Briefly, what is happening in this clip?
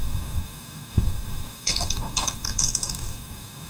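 Scattered small clicks.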